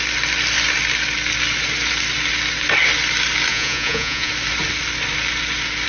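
Chopped cabbage frying in hot olive oil and browned onions in a pan, a steady sizzle, with leaves rustling as they are dropped in and broken up by hand. A brief louder crackle comes a little over two and a half seconds in.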